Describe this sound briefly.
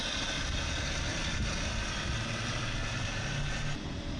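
A car engine idling with a steady low rumble.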